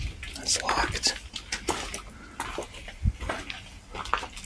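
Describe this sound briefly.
Footsteps on a debris-strewn floor: irregular crunches and clicks of grit, plaster and broken wood underfoot, faint and uneven.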